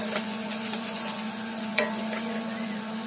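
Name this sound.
sizzling pan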